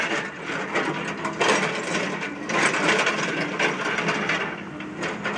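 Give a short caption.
Cat 315D excavator ripping through hard rock: its diesel engine runs under load while the ripper tooth grinds and scrapes against the rock in repeated rough strokes, with broken rock grating and knocking.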